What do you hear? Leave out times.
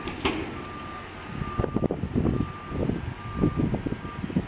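Liebherr 944 crawler excavator running, its warning alarm beeping steadily over the engine, with occasional knocks.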